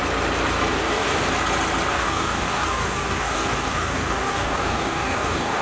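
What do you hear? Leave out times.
Chevrolet Niva's 1.7-litre eight-valve naturally aspirated inline-four idling steadily, heard close up from the open engine bay.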